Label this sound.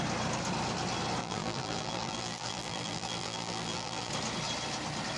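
tractor engine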